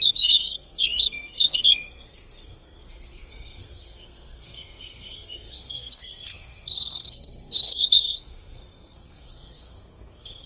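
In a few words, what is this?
bird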